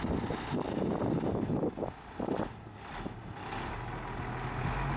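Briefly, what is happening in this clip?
1997 International 4900 bucket truck driving slowly on gravel, its diesel engine running steadily.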